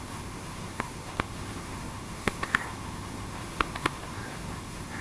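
A tennis ball bounced on a hard court before a serve: short, sharp taps, about six, in loose pairs roughly every second and a half, over a steady hiss.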